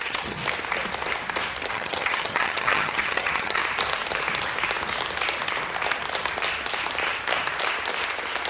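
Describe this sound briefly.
Audience applauding steadily after a performance.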